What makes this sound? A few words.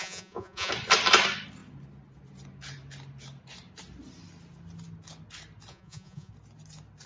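playing cards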